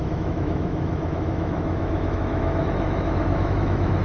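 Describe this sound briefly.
Steady engine and road noise of a vehicle driving slowly, heard from inside the cab.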